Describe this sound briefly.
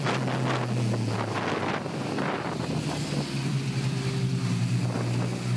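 Engine of a stripped-out banger race car heard from inside the cabin, its pitch rising and falling with the throttle through the corners. Several sharp knocks and rattles from the bodywork break in, with wind buffeting the microphone.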